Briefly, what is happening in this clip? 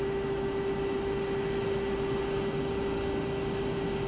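Cessna Citation XLS's twin turbofan engines running steadily, heard inside the cockpit as a loud, even rush with a constant low hum.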